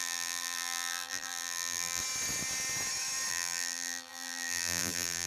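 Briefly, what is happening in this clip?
Milwaukee M18 Fuel cordless die grinder running wide open at its fixed speed, grinding a notch into a rusty ATV skid plate. A steady high whine over a harsh grinding hiss, dipping briefly a few times.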